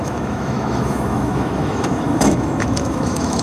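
The tailgate of a Hyundai i10 hatchback being shut, closing with a single sharp thud about two seconds in, over steady background noise.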